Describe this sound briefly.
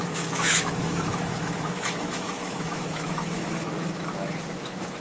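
Aquarium water trickling steadily, with a faint steady hum beneath it. A few short knocks break in.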